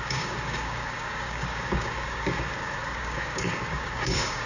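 Light clicks and small knocks of metal and plastic parts being handled as a First Strike Compact marker's trigger group is seated on its receiver, with one sharper click a little over four seconds in.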